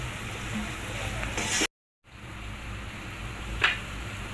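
Chopped cabbage, carrot and capsicum sizzling as they fry in hot oil with chicken and egg, a steady hiss. The sound cuts out for a moment about two seconds in and resumes, and there is one short sharp knock near the end.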